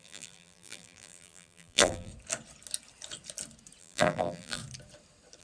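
Wet clicks and scrapes of a knife working through a trout as it is gutted on a cleaning board, with two louder, sudden knocks about one and a half and three and a half seconds in.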